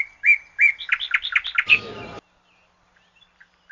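A bird chirping: short repeated notes that quicken into a fast run, then after a pause two more chirps near the end. A short burst of noise about one and a half seconds in.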